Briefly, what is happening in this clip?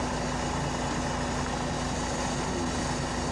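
A milk tanker's engine and milk pump running steadily with a constant low tone, while milk is pumped through the hose from the farm during collection.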